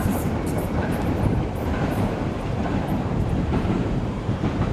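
Six-coach Class 465/466 Networker electric multiple unit running into the platform, a steady low rumble of wheels and motors as it approaches.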